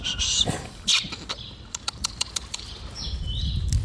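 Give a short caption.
A bird singing.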